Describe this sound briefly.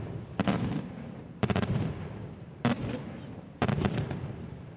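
Aerial firework shells bursting one after another, each bang trailing off in a long fading echo. A few spaced-out bursts come first.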